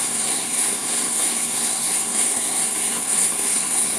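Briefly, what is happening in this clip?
Toroidal coil winding machine running steadily as it winds copper wire onto a small toroidal core. It gives a continuous high-pitched whine over a mechanical hum.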